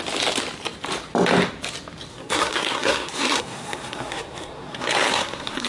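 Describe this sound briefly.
Plastic bag of shredded Easter grass crinkling as it is snipped open with scissors and handled, and the grass rustling as it is packed into a felt basket.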